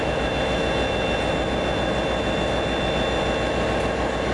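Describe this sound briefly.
Railway locomotive running steadily at close range, a constant mix of several steady tones over a noisy rumble.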